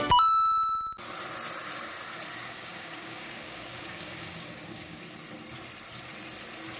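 Water spraying steadily from a handheld LED shower head into a paper cup and a stainless steel kitchen sink, starting about a second in after a short steady beep.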